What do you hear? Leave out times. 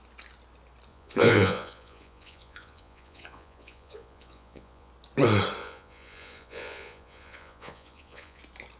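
Close-up sound of a person chewing crunchy Hot Cheeto-crusted fried chicken: a steady run of fine crackling crunches.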